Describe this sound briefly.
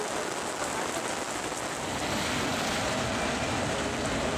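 Heavy rain pouring steadily onto a street, with a tram rolling past on its rails and a few faint brief wheel squeals.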